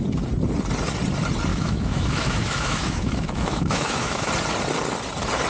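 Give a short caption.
Wind rushing over the camera microphone with the hiss of skis sliding on snow during a fast downhill run.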